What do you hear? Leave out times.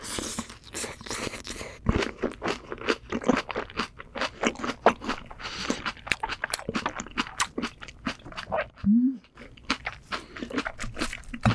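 Close-miked crunchy chewing of a mouthful of shredded cabbage salad.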